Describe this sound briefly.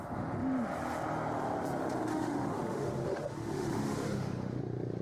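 Quad bike (ATV) engines driving past close by, the engine note rising and falling as they pass.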